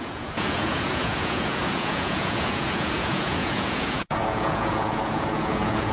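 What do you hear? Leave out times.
Floodwater rushing, a steady noisy roar.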